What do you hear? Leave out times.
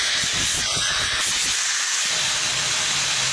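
Drill press running as it bores a steel bracket, with faint steady tones that come and go as the bit cuts.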